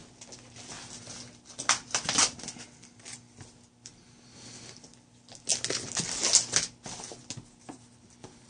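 The wrapping of a boxed Blu-ray set is torn and crinkled by hand as the box is opened. There are a few short tearing sounds about one and a half seconds in and a longer stretch of crinkling around five and a half to six and a half seconds in.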